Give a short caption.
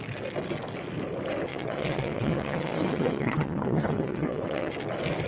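Wind rushing over an action camera's microphone on a moving road bike, mixed with the steady noise of tyres on asphalt, with a few brief clicks scattered through.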